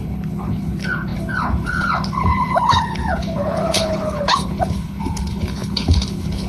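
Shepsky (German shepherd × husky) puppies, four weeks old, whining: a run of short, falling whimpers over a few seconds, with a few sharp taps among them.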